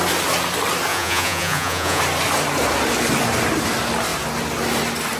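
Water splashing and sloshing under the feet of people wading through a shallow cave stream, over a steady rush of flowing water.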